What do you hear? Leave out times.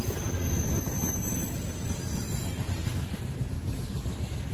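Loaded coal hopper cars of a freight train rolling past: a steady rumble of steel wheels on rail.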